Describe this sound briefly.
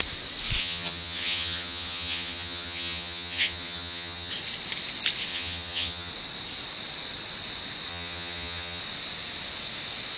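Insects on a grassy hillside keep up a steady, high-pitched chirring trill.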